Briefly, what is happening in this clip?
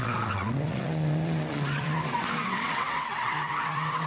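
Subaru Impreza's flat-four engine revving up and down while its tyres squeal continuously, the car sliding sideways in circles on tarmac.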